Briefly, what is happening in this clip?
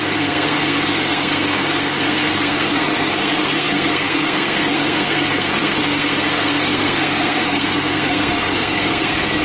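Vertical bandsaw mill running without cutting: a loud, steady mechanical drone with a strong low hum.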